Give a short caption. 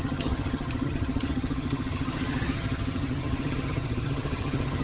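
Suzuki DR-Z single-cylinder dual-sport motorcycle idling with a steady, rapid pulsing beat.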